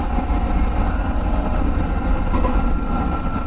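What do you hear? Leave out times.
JR West 221 series electric train running at speed: a steady rumble of wheels on rail.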